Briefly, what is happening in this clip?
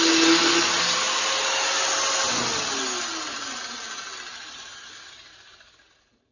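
An angle grinder with a cutting disc cuts through the steel of a Classic Mini door frame, its whine wavering as the disc bites.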